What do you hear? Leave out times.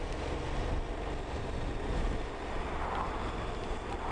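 Motorcycle engine running under way, heard from the rider's helmet camera under heavy wind rumble on the microphone, its pitch rising and falling with throttle and gear changes.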